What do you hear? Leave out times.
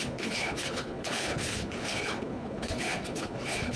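Hand file rasping across a stepper motor's metal shaft held in a vise.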